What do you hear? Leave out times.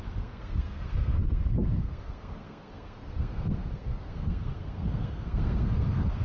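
Wind buffeting the microphone.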